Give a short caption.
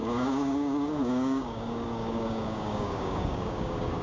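A 1987 Suzuki RM125's two-stroke single engine being ridden hard, revving up and falling off again and again as the rider works the throttle and gears.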